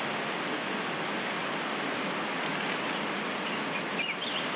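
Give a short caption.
Mountain stream rushing over boulders and a low weir, a steady wash of water noise.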